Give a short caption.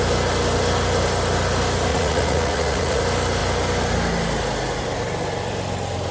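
Kohler fuel-injected engine of a Miller engine-driven welder starting up and running steadily on its newly replaced high-pressure fuel pump.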